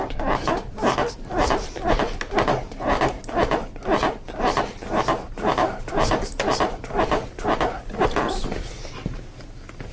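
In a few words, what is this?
CPR compressions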